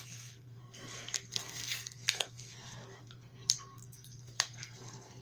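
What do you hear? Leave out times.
Cardboard mailer being picked at and torn open by hand: irregular crackles, small rips and rustles of cardboard, with a steady low hum underneath.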